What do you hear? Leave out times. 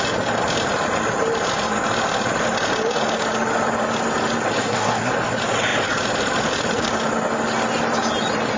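Steady road and engine noise inside a car driving at highway speed, heard from the cabin.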